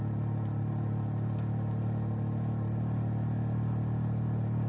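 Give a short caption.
A vehicle's engine running while driving.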